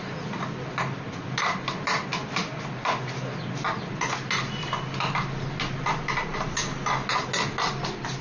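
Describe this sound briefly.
Steel spoon beating egg in a steel bowl.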